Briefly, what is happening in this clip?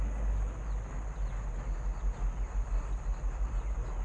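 Low, fluctuating rumble of wind buffeting the microphone outdoors.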